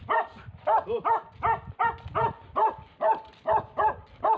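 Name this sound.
dog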